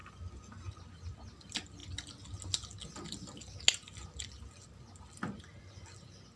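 Close-miked eating sounds: wet chewing and mouth smacks as rice and curry are eaten by hand, with fingers squishing and mixing rice on a steel plate. Scattered sharp clicks, the loudest about three and a half seconds in.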